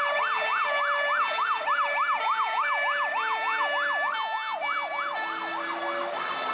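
Fire engine's siren in a fast yelp, its pitch sweeping up and down about three times a second, with a second, steadier tone alternating between two pitches. It eases slightly toward the end as the engine pulls away.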